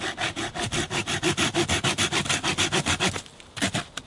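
Bahco Laplander folding saw cutting through a wooden stick in rapid back-and-forth strokes, with a short pause about three and a half seconds in. The blade is very blunt.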